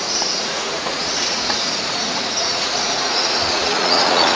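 Insects chirping steadily over a hiss of outdoor background noise, growing a little louder near the end.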